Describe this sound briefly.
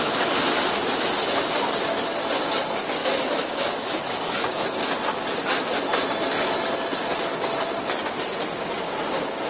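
Tank cars of a metre-gauge freight train rolling past close by: a steady rumble of steel wheels on rail with rapid clicking as the wheels cross rail joints.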